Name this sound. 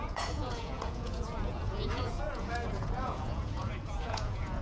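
catcher's mitt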